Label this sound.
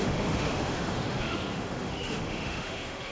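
surf and gulls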